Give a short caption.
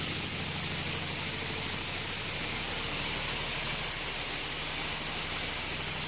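Vibratory polishing machine running steadily with wet polishing media: a low motor hum under a constant hiss of the media churning in the bowl.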